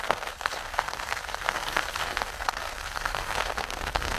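Steady rain falling on water, a dense patter of many small drops.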